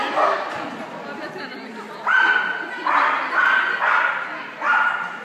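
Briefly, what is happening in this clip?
Pumi barking and yipping repeatedly, in runs of quick barks with short pauses between the runs.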